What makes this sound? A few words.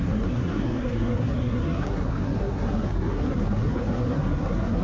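vehicle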